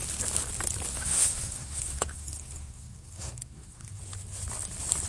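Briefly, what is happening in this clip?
A puppy gnawing and chewing on something held between its paws while lying in dry straw, giving irregular crunching clicks and the crackle of dry stalks shifting under it.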